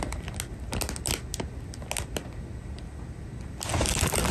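Clear plastic film on a diamond painting canvas crinkling as the canvas is handled: scattered short crackles, a quiet moment in the middle, then a denser run of crinkling near the end.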